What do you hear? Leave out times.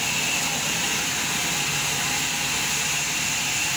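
Steam locomotive No. 213 standing at the platform, hissing steam steadily.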